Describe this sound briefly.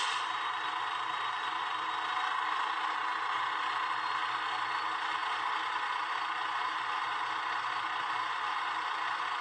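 Soundtraxx Tsunami2 sound decoder playing an ALCO diesel locomotive's engine sound through a small ESU Sugar Cube speaker in a model locomotive, running steadily with a rattling, clattering character. A faint high whine slowly rises in pitch, and four short sharp clicks come through.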